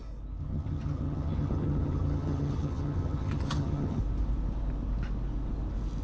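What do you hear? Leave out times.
Passenger train running, heard from inside the carriage: a steady low rumble with occasional knocks and rattles.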